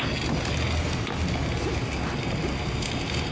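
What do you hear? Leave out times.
Magnavox console record changer cycling between records: scattered clicks and clunks from the changer mechanism as the next record drops from the stack, over a low hum.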